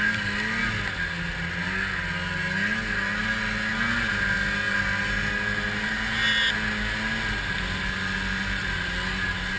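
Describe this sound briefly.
Arctic Cat 700 snowmobile's two-stroke engine running under way, its pitch rising and falling again and again as the throttle opens and closes, over a steady hiss of track and snow.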